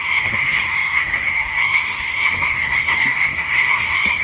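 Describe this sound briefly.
Many frogs calling at once in a dense, unbroken chorus.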